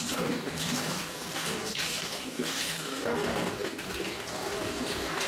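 Water running from a kitchen tap and splashing into a sink as dishes are washed by hand.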